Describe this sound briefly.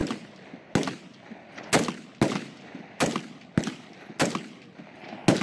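Rifle fire from several shooters on a range: single shots in a quick, uneven stream, often overlapping, each with a short echo.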